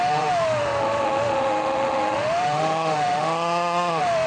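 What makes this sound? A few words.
chainsaw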